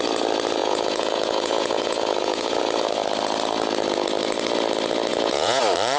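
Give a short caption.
Two-stroke chainsaw cutting into a very large tree trunk, running steadily under load.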